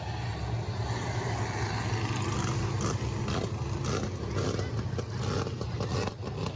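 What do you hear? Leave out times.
Several dirt-track stock cars' engines running hard around a dirt oval, a continuous loud engine drone that swells and fades as the cars pass.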